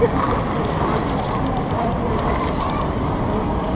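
Steady wind rush on the microphone of a helmet-mounted camera high on a building's outer wall during a rappel descent, with faint voices underneath.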